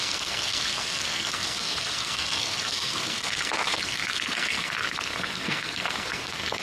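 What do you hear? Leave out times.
Shallow stream running in a thin sheet over flat bedrock ledges and trickling down small rock steps.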